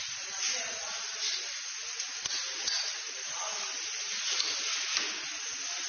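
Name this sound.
compressed air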